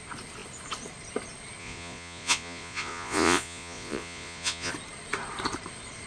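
Close-up eating sounds: scattered chewing and lip-smack clicks, with a short slurp from a cup a little after halfway.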